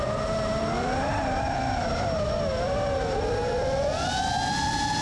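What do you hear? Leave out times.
FPV quadcopter motors and propellers whining, their several close pitches sliding up and down together as the throttle changes over a rush of prop wash.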